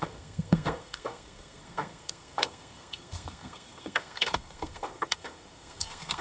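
Irregular light taps and clicks of small bottles and objects being picked up and set down on a wooden shelf, a few louder knocks among them.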